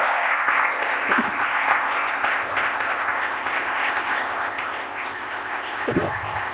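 Concert audience applauding steadily, slowly easing off, with a couple of short low tones from the stage, one about a second in and one near the end.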